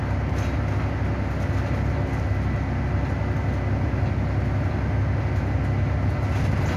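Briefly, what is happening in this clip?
Inside a Stagecoach Gold bus on the move: steady low engine and road rumble, with a faint tone that drifts slowly in pitch and a few short rattles from the body and fittings.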